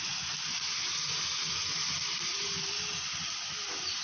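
Mutton sizzling steadily in a hot kadai with fried onions, with small ticks and crackles in the hiss.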